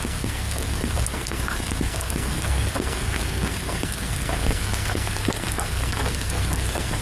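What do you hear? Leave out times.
Waterfall splashing steadily: an even hiss of falling water dotted with many separate drips and splashes.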